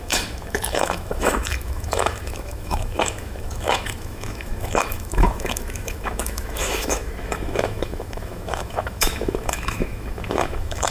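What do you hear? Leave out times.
Close-up eating sounds: biting and chewing a curried piece of meat off the bone by hand, a run of wet smacks and small crunching clicks.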